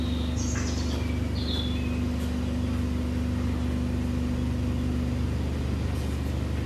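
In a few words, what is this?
hum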